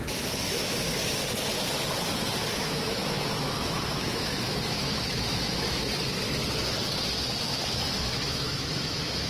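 Steady rushing of water flowing in a small channel, starting abruptly just after the start.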